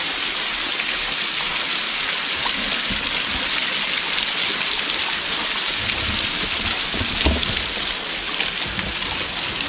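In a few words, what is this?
waterfall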